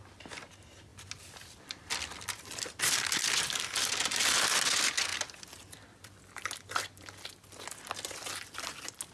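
Hands stretching, folding and squeezing a glue slime on a paper sheet, with small crackling clicks throughout and a louder crinkling stretch in the middle.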